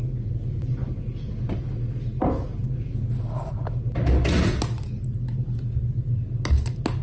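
Kitchen handling noises over a low steady hum: a sharp knock about two and a half seconds in, a louder clatter around four and a half seconds, and a few light clicks near the end, as bowls and a tea towel are handled.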